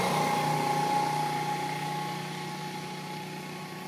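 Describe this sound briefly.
A passing engine.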